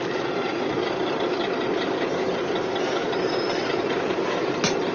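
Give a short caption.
Steady drone of a melting furnace's forced-air blower and flame.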